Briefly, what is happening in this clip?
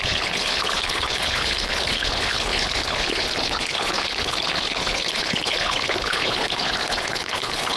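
Whole quail frying in hot oil in a kazan over a wood fire.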